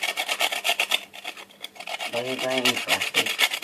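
Food being rubbed across a hand grater: fast, repeated rasping strokes, several a second, with a short pause about halfway through.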